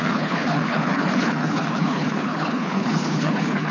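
Steady interior running rumble of a Montreal Metro Azur (MPM-10) rubber-tyred train car in motion, with passengers talking in the background.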